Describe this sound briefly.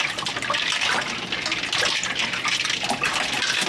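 Ice water splashing and sloshing in a stainless steel bowl as a hand stirs boiled white button mushrooms through it, with many short clicks of ice knocking against the mushrooms and the bowl.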